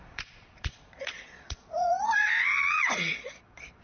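A woman's high-pitched shriek, rising and wavering for about a second, in reaction to a fly in her hair. Four short sharp clicks come before it.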